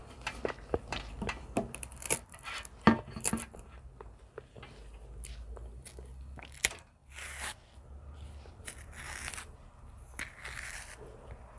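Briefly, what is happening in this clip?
A banana being pulled from the bunch and its peel torn back in strips, with close-miked chewing of soft banana and many small sharp clicks.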